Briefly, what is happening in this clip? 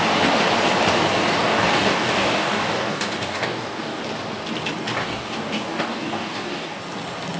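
Model trains running on layout track: a steady rattling rush of wheels and motors.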